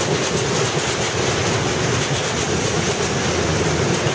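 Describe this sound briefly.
Freight train tank wagons rolling past close by, their wheels running steadily on the rails.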